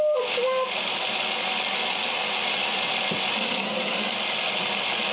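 Motorised Mould King 11012 building-block roller coaster running, giving a steady rattling clatter from its motor drive and plastic cars on the track.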